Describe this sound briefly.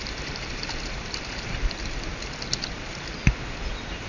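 Shallow stream running over rocks, a steady gurgling hiss.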